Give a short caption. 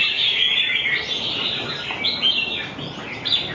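Several caged red-whiskered bulbuls chirping and singing, their calls overlapping into a dense, continuous chatter.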